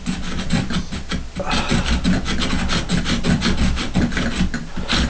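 A hand file rasping against the wood inside a chair joint, in quick, uneven back-and-forth strokes.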